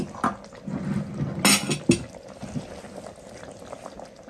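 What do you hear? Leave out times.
Scattered knocks and clicks of a utensil against a cooking pot.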